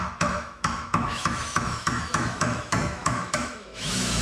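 A hammer striking over and over at about three blows a second. Near the end, a loud steady whirring noise with a falling whine cuts in.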